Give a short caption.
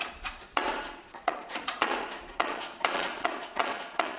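Metal clinking and rattling as a hand tool works down inside the sheet-metal cabinet of an Attwood 8535-III RV furnace, taking out the screw that holds the high limit switch bracket.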